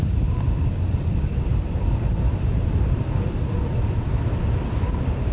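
A steady low rumble with a faint, high, wavering tone that comes and goes every second or so.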